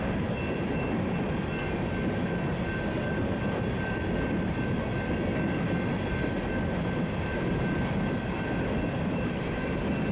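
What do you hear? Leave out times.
Empty coal hopper cars rolling past at a steady speed: a continuous rumble and clatter of wheels on rail, with a steady high ringing tone running above it.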